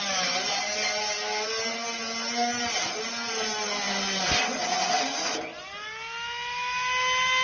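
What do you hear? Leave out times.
Handheld rotary tool cutting a hole in a Craftsman lawnmower hood: a high motor whine that sags lower in pitch as the bit bites into the cut and climbs back to full speed when it is eased off. This happens several times.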